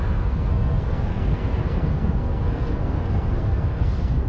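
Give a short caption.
Wind buffeting the microphone of a moving bicycle rider's camera.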